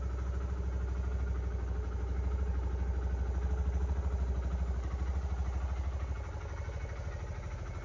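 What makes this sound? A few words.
motorcycle engine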